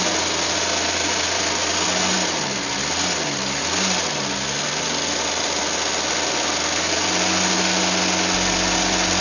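Diesel engine running, revved up and down a few times by hand at the throttle about one and a half to four and a half seconds in, then settling back to a steady idle.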